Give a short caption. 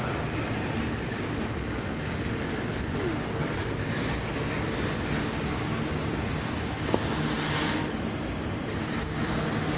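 Double-stack intermodal container train rolling past: steady rumble and rail noise of the loaded well cars' wheels on the track.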